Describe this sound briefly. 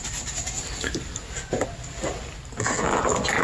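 Wires and plastic electrical connectors of a snowmobile handlebar harness being handled: scattered light clicks and knocks.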